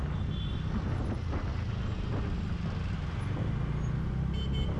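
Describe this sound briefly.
Scooter ridden through city traffic.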